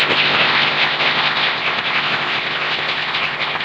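Studio audience laughing and applauding, steady and loud, on a band-limited 1940s radio broadcast recording.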